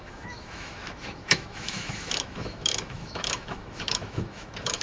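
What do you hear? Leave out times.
Ratchet wrench clicking in short, irregular runs as a bolt on a car's tow-hitch receiver is tightened.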